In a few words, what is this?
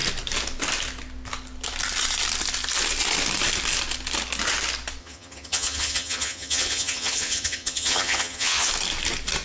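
card pack wrapper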